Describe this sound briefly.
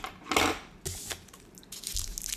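Plastic candy wrapper crinkling and crackling in irregular bursts as the tube of sour dough candy is handled and squeezed.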